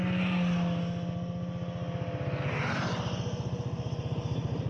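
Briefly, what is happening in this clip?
A 150 cc single-cylinder scooter engine idling with a steady, even pulse.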